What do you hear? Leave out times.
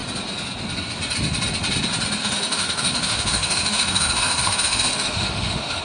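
Live-steam 16mm-scale model of the W&L locomotive Countess running past with its train: a steady hiss of steam over the uneven rumble of the wheels on the track.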